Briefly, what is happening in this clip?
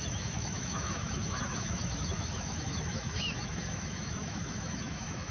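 Outdoor marsh ambience: insects drone steadily at a high pitch over a constant low rumble.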